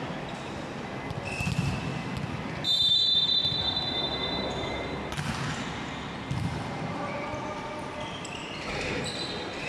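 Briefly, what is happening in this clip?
Indoor volleyball play echoing in a large sports hall.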